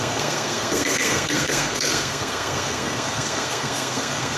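Metal masher knocking against the bottom of a kadai while mashing cooked chickpeas in thick masala: a quick run of about five knocks between one and two seconds in.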